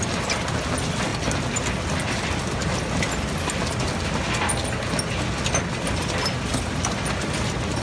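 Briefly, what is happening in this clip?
Waste-sorting machinery running: a loud, steady mechanical din with a constant patter of small clicks and rattles, from a conveyor carrying mixed construction and industrial waste under the intake hood of an Ecohog Airhog EH-81 suction separator.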